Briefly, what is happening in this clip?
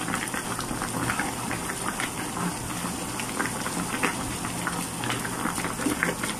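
Vegetable soup of saluyot and alugbati leaves bubbling in a pan on a gas burner, with steady crackling and a spatula stirring and turning the leaves in the broth.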